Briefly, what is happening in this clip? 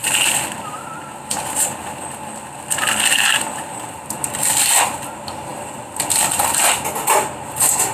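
Fibrous husk of a mature coconut being pried and torn off by hand, in short irregular bursts of ripping.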